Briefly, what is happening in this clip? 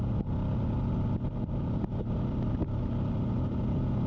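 Motorcycle cruising at highway speed: a steady engine drone mixed with heavy, low wind rush on the microphone.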